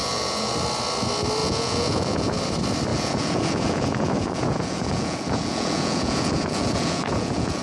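Condenser fan of a 2010 Carrier 3-ton central air conditioner's outdoor unit (Genteq fan motor) starting up over the hum of the Copeland scroll compressor. A rising whine comes in the first couple of seconds, then a steady rush of air that buffets the microphone. This is part of a fault in which the fan keeps switching on and off while the compressor runs.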